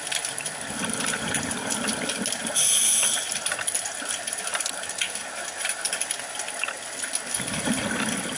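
Underwater scuba breathing through a regulator: two breath cycles about six seconds apart, each a low bubbling rumble followed by a short, loud hissing rush, over a constant faint crackle of clicks.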